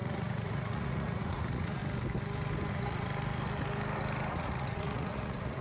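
Petrol walk-behind lawn mower running steadily as it is pushed through grass, close by.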